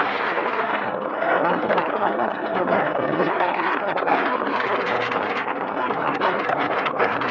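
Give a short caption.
Wind buffeting the microphone in loud, uneven gusts.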